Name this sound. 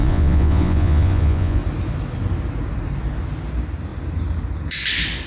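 clicker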